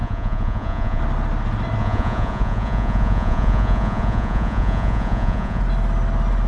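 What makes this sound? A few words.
truck engine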